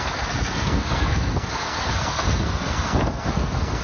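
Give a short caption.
Wind buffeting the microphone in choppy low gusts, over a steady rush of road traffic passing close by.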